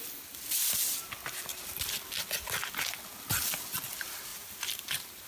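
Hunting knife cutting through the connective tissue under a red deer's shoulder blade to free the front shoulder: a faint string of short slicing and scraping sounds, the longest about half a second in.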